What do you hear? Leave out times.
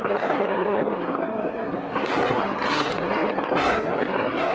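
New Year's Eve fireworks going off all across a city, heard from afar: a continuous dense rumble of many overlapping bangs and crackles.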